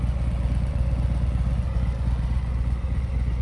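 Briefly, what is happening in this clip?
Harley-Davidson FXDR 114's 1868 cc Milwaukee-Eight V-twin idling steadily.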